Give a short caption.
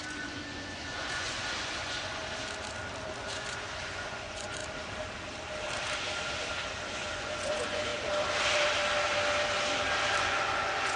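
Airbus A321neo turbofan engines running as the airliner rolls along the runway.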